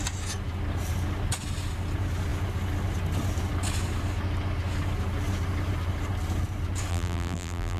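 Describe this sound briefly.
A vehicle engine idles steadily, with irregular scrapes and thuds as a snow roof rake drags heavy wet snow across a pickup truck's roof.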